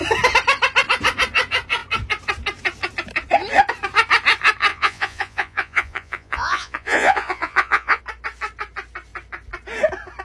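Hard, cackling laughter: a long run of rapid 'ha-ha-ha' pulses at about seven a second, with a brief squealing break partway through.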